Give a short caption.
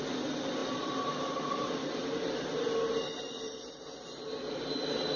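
Enclosed autorack freight cars rolling past at speed: a steady noise of steel wheels running on the rails.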